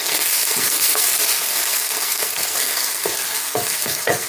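Minced meat and tomato paste sizzling steadily in a hot frying pan, browning. A wooden spatula stirs it, scraping and knocking a few times against the pan, with a sharper knock near the end.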